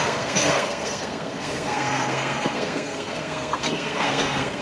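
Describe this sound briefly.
Freight train of enclosed autorack cars rolling past at slow speed, wheels clicking irregularly over rail joints. A couple of brief high wheel squeals are heard.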